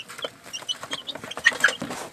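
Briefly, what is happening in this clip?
A brood of young caipira (free-range) chicks, about two weeks old, peeping: many short, high cheeps overlapping and repeated throughout.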